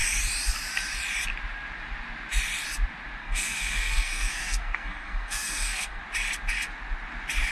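Aerosol spray paint can hissing in repeated bursts as an outline is sprayed onto a brick wall: one longer spray about half a second in, then several shorter sprays.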